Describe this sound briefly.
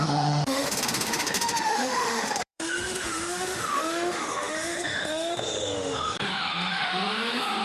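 Drift car engines revving up and down hard as the cars slide sideways, with tyres skidding and squealing. The sound changes abruptly at several cuts between clips.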